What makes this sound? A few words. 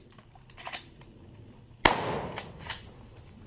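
shotgun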